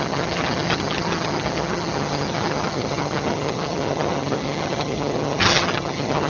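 Wind rushing over the microphone of a motorcycle riding at speed, with a steady low hum underneath. A brief hiss comes about five and a half seconds in.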